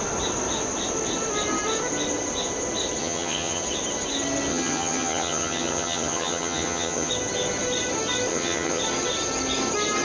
parisian streets
Very pleasant. It's awesome.
ambience, paris, accordion